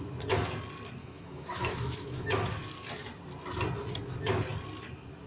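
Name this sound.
packing machine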